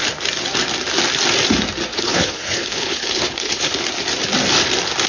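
Shopping bag crinkling and rustling without a break as hands rummage in it and pull out items.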